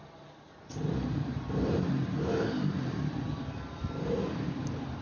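A sharp click about a second in, then a motor running with a low, steady rumble that swells a few times.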